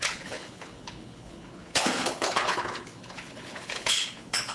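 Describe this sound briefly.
Spring-powered toy foam-dart blaster being handled and fired.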